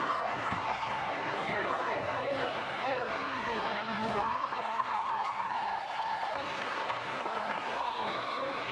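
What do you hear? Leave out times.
A basketball bouncing on a hardwood gym floor as players dribble, amid voices and crowd noise in a reverberant gym.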